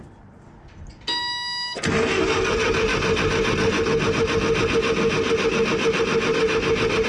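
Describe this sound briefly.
A short high beep.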